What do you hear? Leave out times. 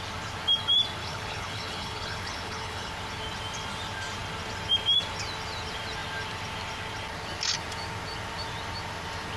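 Savanna bush ambience: scattered bird chirps over a steady background hum, with a few brief sharp clicks.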